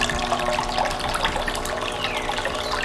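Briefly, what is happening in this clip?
Hang-on-back aquarium filter spilling a steady stream of water into a plastic tote, with a low steady hum underneath.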